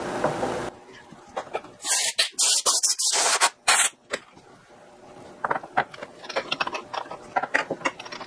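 An aluminium block and steel parallels being handled in a milling vise: a few short scrapes of metal sliding on metal in the first half, then scattered light clicks and knocks as the block is seated. Near the end there is a soft tap from a dead-blow hammer seating the block down on the parallels.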